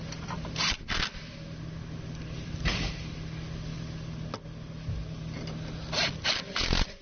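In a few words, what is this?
power drill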